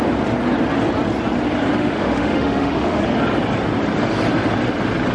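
Nemesis Inferno inverted roller coaster running, a steady rumbling roar of the train on its track.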